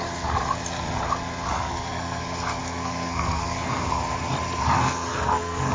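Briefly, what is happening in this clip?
A Bouvier des Flandres puppy and a German Shepherd playing tug.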